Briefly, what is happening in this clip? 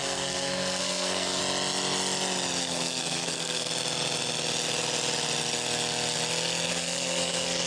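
The engine and propeller of a one-third-scale radio-controlled Blériot XI model aircraft droning in flight. The pitch steps down a few times as it is throttled back.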